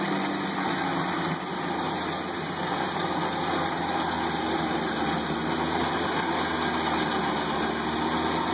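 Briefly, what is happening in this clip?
Towable stump grinder's engine running steadily under load while its cutter wheel grinds into a tree stump. The engine pitch sags and recovers gently a few times as the wheel is swung across the stump.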